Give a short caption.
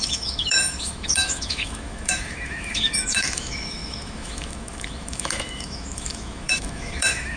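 A metal spoon clinking against a glass bowl while stirring a thick mixture.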